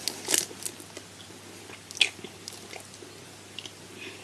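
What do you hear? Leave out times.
A person chewing Zombie Chews, a firm, sticky taffy candy that is hard to chew.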